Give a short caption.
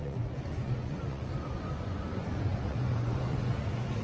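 City street ambience: a steady low hum under general outdoor noise.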